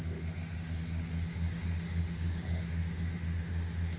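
Small motorcycle engine idling with a steady, low, pulsing hum.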